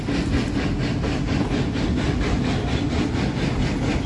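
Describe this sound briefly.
Two narrow-gauge Durango & Silverton steam locomotives, running double-headed, working a passenger train.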